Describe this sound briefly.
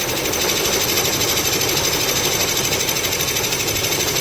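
Helicopter running close by: a high turbine whine over a steady, pulsing rotor chop.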